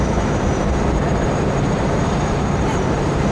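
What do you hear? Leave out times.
Steady background noise of a large sports hall: an even hiss with a low, constant hum underneath, and no distinct knocks or steps.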